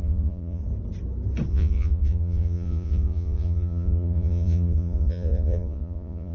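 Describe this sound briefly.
Steady low rumble of a car driving, heard from inside the cabin, with scattered small clicks and knocks.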